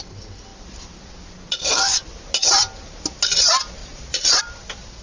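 Flat metal spatula scraping the inside of a metal kadai, four strokes about a second apart, scraping the last of the chicken curry out into a clay pot.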